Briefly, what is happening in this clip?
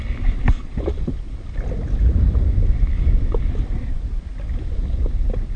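Wind buffeting the microphone and water slapping around a jet ski on the open sea, with scattered light clicks and knocks as a fishing reel is wound in against a hooked fish.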